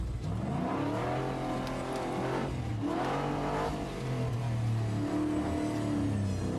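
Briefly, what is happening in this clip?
Nissan Patrol 4x4's engine revving up and falling back several times as it is driven off-road, heard from inside the cab.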